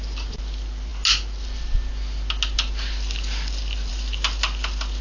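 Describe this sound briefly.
Small clicks and taps of a screwdriver working screws out of a laptop's plastic base.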